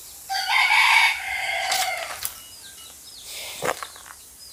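A rooster crows once, about two seconds long. A single sharp knock follows a couple of seconds later.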